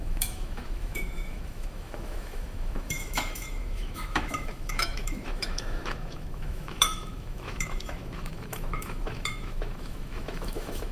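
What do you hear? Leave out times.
Cutlery clinking against dinner plates: scattered light clinks and taps with short ringing, over a faint low hum of room tone.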